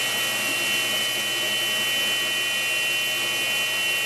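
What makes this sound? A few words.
table saw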